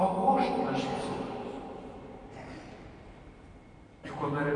Santo Ildefonso, Portugal - Igreja da Trindade, Porto
Recorded inside Trindade Church in Porto.
Liturgical singing and sermon about happiness and christmas:
"O coração e os olhos são dois amigos leais, quando o coração está triste logo os olhos dão sinais" Luís Otávio
Zoom H4n